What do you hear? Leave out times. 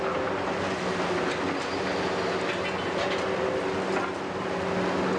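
Demolition excavators, a Kiesel KMC 600 multi carrier and a CAT 320F, working with their diesel engines and hydraulics running steadily under load. Their grapple and shear crunch, grind and scrape on concrete rubble and steel.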